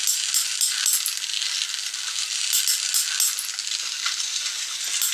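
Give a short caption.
A small yellow TT gear motor running a 3D-printed plastic gear train and cam mechanism.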